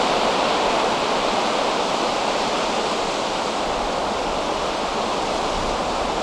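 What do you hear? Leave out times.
Pacific Ocean surf breaking continuously on the beach, a steady wash with only slight swells in loudness, mixed with wind blowing, including a low buffeting rumble of wind on the microphone.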